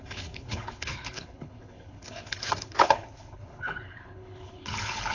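Kitchen knife cutting through a cauliflower's stalk and leaves on a cutting board: a series of short cutting and snapping sounds, the two loudest about three seconds in. About four and a half seconds in, a tap starts running into a bowl in a sink.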